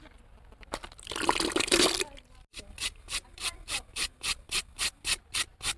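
A loud hissing rush lasts about a second, then rhythmic scraping starts at about four strokes a second.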